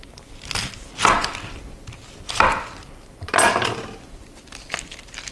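Kitchen knife chopping through onions onto a cutting board: three sharp, loud chops about a second apart, with a few lighter knocks and taps around them.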